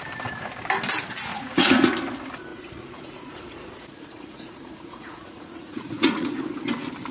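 Steel cookware clattering: a stainless steel lid is set down on a steel kadai, with sharp metal clanks about a second in and again near two seconds. Near the end a spatula clinks against the lid.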